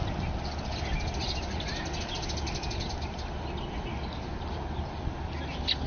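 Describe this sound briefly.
Outdoor park ambience: scattered short bird chirps over a steady low rumble.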